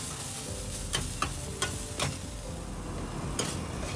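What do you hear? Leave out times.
Noodles and vegetables stir-fried in a large steel wok: a metal spatula scrapes and clacks against the pan over a steady sizzle.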